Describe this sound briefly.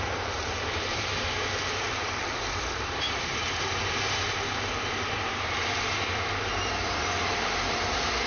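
Heavy dump truck engines running steadily as their beds tip up to unload soil, with a bulldozer working alongside.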